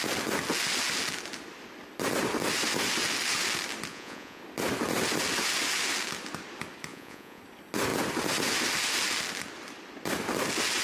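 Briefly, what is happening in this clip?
A 188-shot fireworks cake firing.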